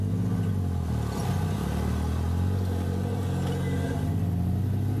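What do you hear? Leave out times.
Modified four-wheel-drive off-road vehicle's engine running, heard from aboard, revving up and dropping back several times so its pitch rises and falls over and over.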